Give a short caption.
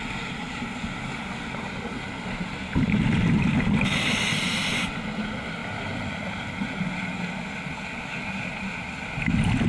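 Scuba diver breathing on a regulator, heard underwater.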